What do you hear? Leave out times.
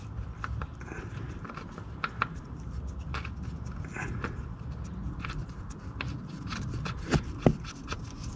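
Scattered light clicks and scrapes of a metal fill plug being threaded by hand into a Vanagon manual transmission case and turned finger-tight.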